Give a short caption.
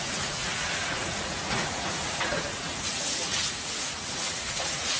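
Steady hissing of yoga ball molding machinery.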